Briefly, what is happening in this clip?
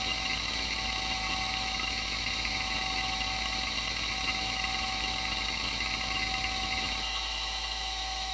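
A Toshiba MK2024FC 2.5-inch glass-platter hard drive spins with a steady whine from a spindle whose bearings are worn.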